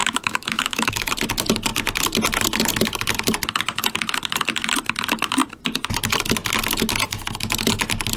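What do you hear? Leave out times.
Continuous fast touch-typing on a Keychron K2 mechanical keyboard with Gateron Red linear switches: a dense patter of keystrokes, broken by a few brief pauses.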